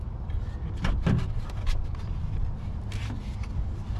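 Scattered plastic clicks and knocks as hands shift the fuse block and terminal cover mounted on top of a car battery, over a steady low rumble.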